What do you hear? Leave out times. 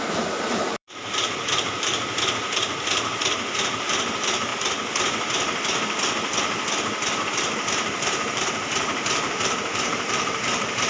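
Multi-colour sheet-fed offset printing press running at speed: a steady mechanical din with a rapid, even clatter.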